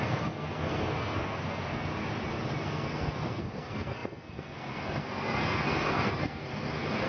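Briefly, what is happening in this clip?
Airbus A319 jet engines at low taxi power as the airliner rolls past.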